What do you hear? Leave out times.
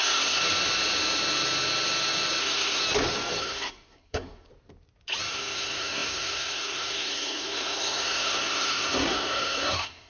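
Cordless drill running at speed, drilling rivet holes up through a snowmobile's metal running board bracket and tunnel. It comes in several runs.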